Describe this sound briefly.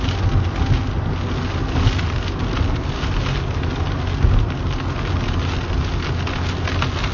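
Heavy rain pelting a car's roof and windshield, heard from inside the moving car, with a constant crackle of drops over a low steady rumble of road and engine noise.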